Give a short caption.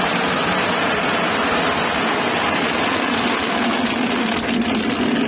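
Motorized drum walnut-peeling machine running: a steady mechanical hum under a dense rushing rattle.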